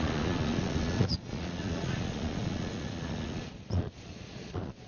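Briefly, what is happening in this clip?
Gas cutting torch hissing steadily as its flame cuts through a steel plate.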